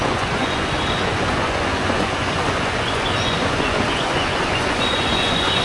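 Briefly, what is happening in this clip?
Heavy rain falling steadily: a dense, even hiss of rain on surfaces, with faint short high chirps now and then.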